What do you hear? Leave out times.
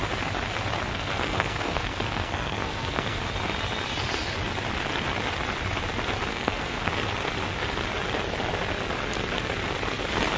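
Heavy rain pouring steadily onto a flooded river, a dense even hiss with a low steady rumble underneath.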